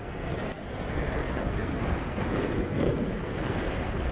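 Wind rushing and buffeting across the microphone outdoors, a steady noise that swells slightly over the first second.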